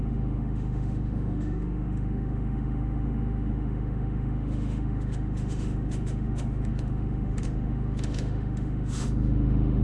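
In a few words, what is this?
head gasket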